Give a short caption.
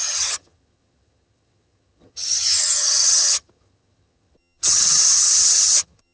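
Madagascar hissing cockroach hissing by forcing air out through its breathing pores.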